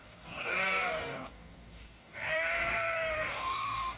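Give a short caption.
Domestic sheep bleating, many calls from several animals at irregular intervals and sometimes overlapping, each call rising and falling in pitch.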